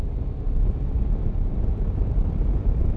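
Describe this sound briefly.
Wind rushing over the camera microphone on a moving Yamaha Tracer 9 GT motorcycle, with the bike's three-cylinder engine running underneath.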